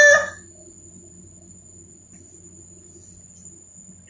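A woman's sung final note of a Telugu padyam, held on one steady pitch, ends about half a second in. After it there is only a faint, steady high-pitched whine.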